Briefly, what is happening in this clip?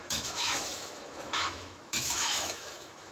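Metal spoon knocking and scraping against the inside of a stainless steel saucepan as chopped tomatoes are stirred, in many short, irregular strokes.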